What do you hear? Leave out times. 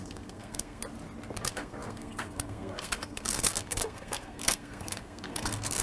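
Poker chips clicking against each other as they are handled and shuffled in the fingers at the table: irregular light clicks throughout.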